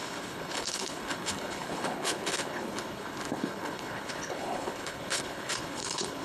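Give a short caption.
Knife cutting spring onion stalks on a wooden chopping board.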